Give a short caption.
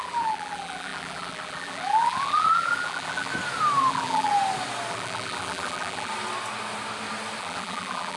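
Ambulance siren.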